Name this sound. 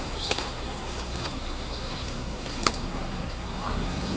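bird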